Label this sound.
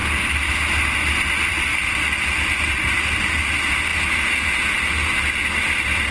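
road noise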